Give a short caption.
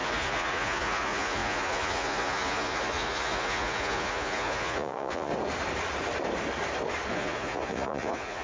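Central Manitoba Railway manifest freight's covered grain hopper cars rolling past, wheels clattering on the rails in a steady rumble.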